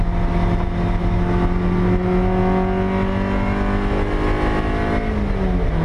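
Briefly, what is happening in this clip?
The stock 1ZZ 1.8-litre four-cylinder engine of a 2000 Toyota MR2 Spyder, heard from inside the cabin under way, with a steady road and wind rumble underneath.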